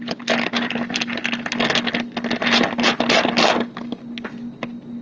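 Plastic wrapper of a hockey card pack crinkling and rustling as it is worked open in the hands: a quick run of crackles that dies away about three and a half seconds in.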